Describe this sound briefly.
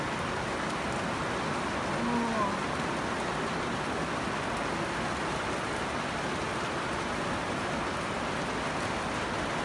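Steady rain falling and splashing on a wet rooftop floor.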